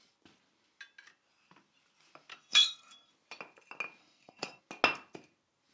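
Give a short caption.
Hammer tapping and clinking on steel at the anvil: scattered strikes with pauses as the axe head is set in a holding jig.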